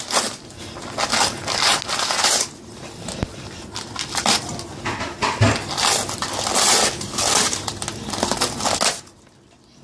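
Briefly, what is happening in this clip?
Wrapping paper crinkling and tearing in irregular bursts as a dog noses into it and pulls it apart.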